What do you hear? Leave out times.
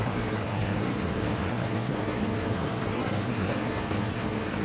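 A steady, even rushing noise with no distinct events, running at a constant level.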